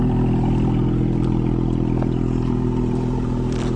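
Car engine idling steadily: an even low hum with no revving.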